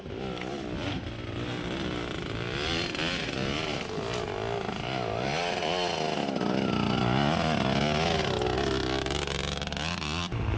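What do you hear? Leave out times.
Dirt bike engine revving up and down again and again as the rider works it up a steep trail under load.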